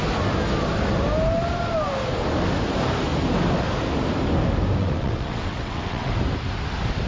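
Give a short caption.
Loud, steady rush of churning water and waterfall spray, with wind buffeting the microphone, heard from a speedboat running in close under a waterfall.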